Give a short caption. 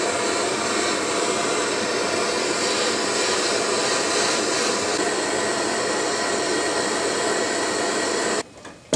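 Handheld gas torch burning with a steady hiss as its flame heats a soldered copper pipe elbow joint.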